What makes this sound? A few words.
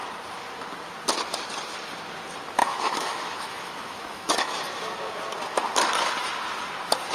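tennis ball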